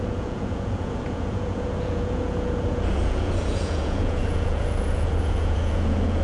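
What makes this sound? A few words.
rally car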